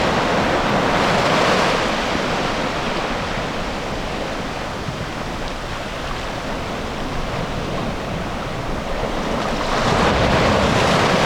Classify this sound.
Soundscapes > Nature